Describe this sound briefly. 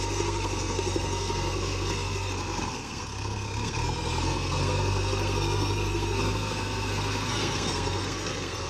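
JCB 3DX backhoe loader's diesel engine running as the machine pushes and levels soil with its front bucket, the note rising and falling with the work.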